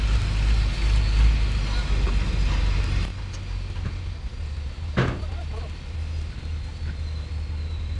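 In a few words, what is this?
rumble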